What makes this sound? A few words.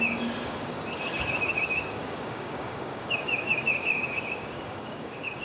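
bird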